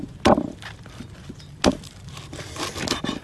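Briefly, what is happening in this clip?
A heavy meat cleaver chopping grilled duck on a wooden chopping block.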